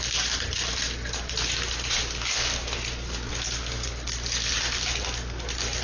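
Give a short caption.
Plastic trading-card pack wrapper crinkling and tearing in the hands as a pack of Panini Mosaic football cards is opened, with irregular crackles over a steady low hum.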